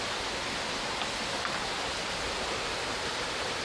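Steady rush of falling water from a waterfall, an even hiss that holds at one level, with two faint clicks a little over a second in.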